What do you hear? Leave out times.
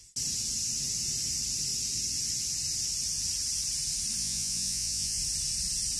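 A chorus of cicadas calling as one steady, high-pitched shrill drone.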